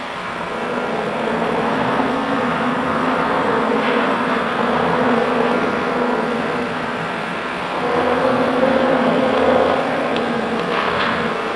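A steady, loud droning hum over a rushing noise, shifting slightly in pitch twice.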